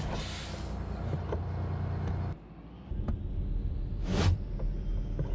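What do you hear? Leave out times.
Volvo coach bus engine running as the bus approaches and pulls up.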